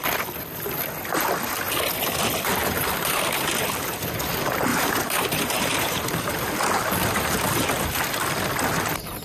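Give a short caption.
Sea kayaks pushing through thin skim ice: a dense crackling and clicking of ice breaking against the hulls, with paddle strokes in the water.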